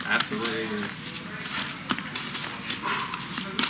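Casino clay poker chips clicking as a player handles his stack, a run of short sharp clicks, over faint murmured talk at the table.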